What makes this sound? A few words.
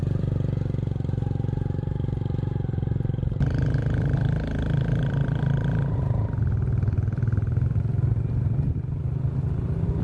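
boat engine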